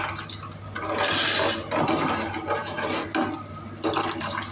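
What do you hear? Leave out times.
Milk being stirred in a steel saucepan with a steel ladle, scooped up and poured back in several times: splashing and dribbling liquid with a few light clinks of ladle against pan.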